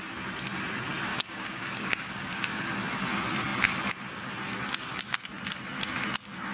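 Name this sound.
wood fire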